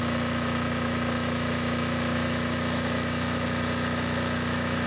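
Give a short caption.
Air-cooled Yanmar-clone diesel generator engine running steadily under heavy electrical load. Its speed is being trimmed by hand at the governor so that the output settles at 60 Hz.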